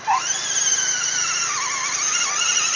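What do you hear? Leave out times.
Electric motor and geared drivetrain of an Axial SCX10 Honcho RC crawler whining as it drives through mud.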